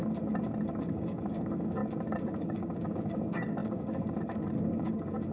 Differdange, Luxembourg - A mine fan
In an underground mine, a very big fan (diameter 3 meters) naturally turning with air.